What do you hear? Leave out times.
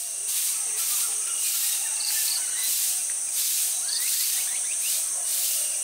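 Rural ambience of insects and birds.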